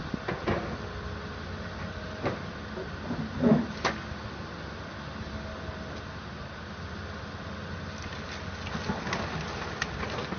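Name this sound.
excavator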